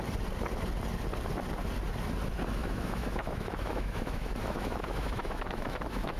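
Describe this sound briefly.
Steady road and wind noise from a car driving along a highway, heard from inside the car, with a heavy low rumble and wind buffeting the microphone.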